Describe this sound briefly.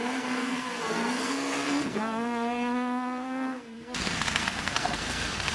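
Rally cars driven hard on a tarmac stage: engines revving up and falling back between gear changes as the cars slide, with tyre squeal. The clips are cut together.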